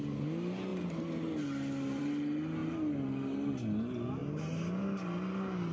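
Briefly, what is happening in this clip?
Off-road buggy's engine revving up and down under load as it climbs through mud.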